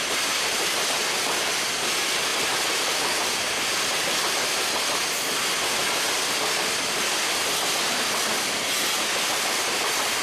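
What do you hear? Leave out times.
Container wagons of a freight train rolling past, a steady loud noise of steel wheels running on the rails.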